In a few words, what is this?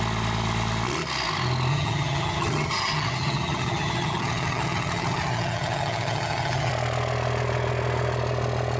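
diesel engine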